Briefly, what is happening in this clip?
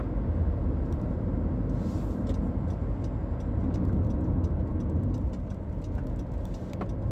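Road noise inside a moving car's cabin.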